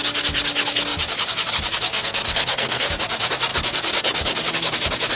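Sandpaper rubbed by hand over a patched plastic car bumper in quick, even back-and-forth strokes, several a second, sanding down the filled repair.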